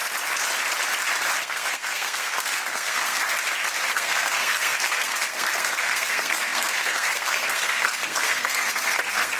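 Audience applauding, many hands clapping steadily at the end of a speech.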